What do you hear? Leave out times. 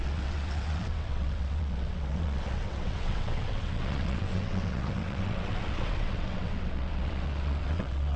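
A fishing boat's engine running steadily at trolling speed, a low even hum, with the rush of the churning wake behind the stern.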